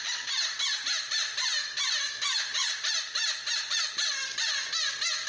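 A stuffed squeaky toy bird sounding a rapid, regular string of squawking chirps, about four or five a second.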